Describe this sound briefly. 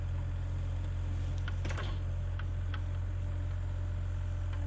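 Kubota mini excavator's diesel engine running steadily under load as the boom and bucket dig into dirt, with scattered clanks and knocks from the bucket and arm working.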